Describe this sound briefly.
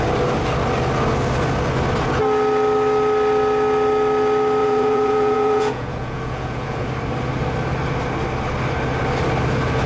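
Cab of an EMD GT46MAC (WDG4D) diesel locomotive, its 16-cylinder two-stroke turbocharged 710 engine in notch 8 at about 105 km/h: a steady loud engine and rail noise with a low hum.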